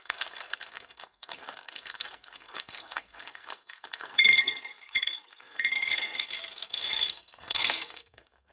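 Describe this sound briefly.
Plastic candy bag crinkling as it is handled and opened, with hard-shelled M&M candies pouring and clicking onto a plate.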